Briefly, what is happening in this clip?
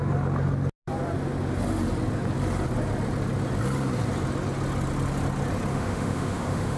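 Nissan GT-R's twin-turbo V6 idling with a steady low note.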